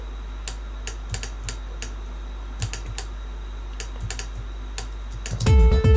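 Scattered single clicks of a computer mouse as envelope points are placed, over a low steady hum. About five seconds in, a drum loop run through a comb filter and delay starts playing, with low kick thumps and a ringing pitched tone.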